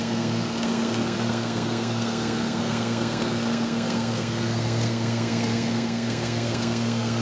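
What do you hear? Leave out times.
Twin piston engines and propellers of a Piper PA-31-350 Chieftain heard from inside the cabin while climbing after takeoff: a loud, steady, even drone with a low hum under the rush of air.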